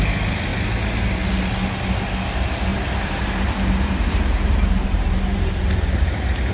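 Steady low rumble of motor vehicle noise with a faint steady hum.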